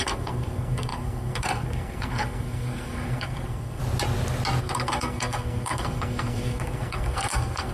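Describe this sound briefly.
Small metal camp stove and grill parts being handled and fitted together: irregular clusters of light clicks and clinks.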